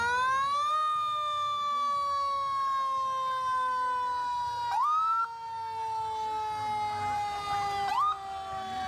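Fire engine siren wailing: it rises in pitch for about a second and a half, then slowly winds down. Two short rising whoops cut in about five and eight seconds in.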